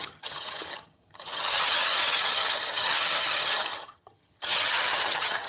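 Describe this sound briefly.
18-volt cordless drill motor spinning the 3D printed RC car's plastic gear drivetrain and wheels with no load. It makes a loud mechanical whirring and rattling with a faint whine that rises and falls with the throttle.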